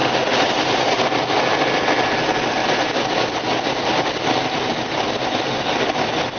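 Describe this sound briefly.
Steady rushing wind noise in a glider's cockpit on the low approach and the roll-out on grass.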